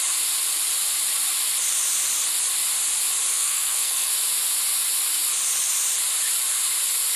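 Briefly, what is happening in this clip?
Jeweller's gas soldering torch flame hissing steadily while heating the ring halves to flow solder along the join.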